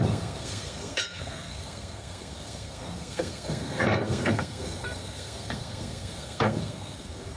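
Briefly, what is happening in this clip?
Heavy flame-cut steel rim discs clanking as they are pried out of a cut ship's plate and dropped onto each other and onto the steel sheet: a dozen or so irregular metal impacts with a short ring, over a steady hiss.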